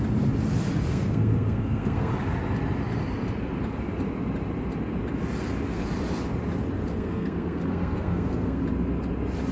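Steady low hum of a car's engine and tyres, heard from inside the cabin while driving.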